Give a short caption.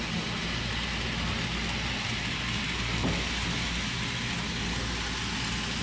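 N scale Kato model freight train running on Kato Unitrack: a steady, hissing whir of the small motor and wheels on the rails.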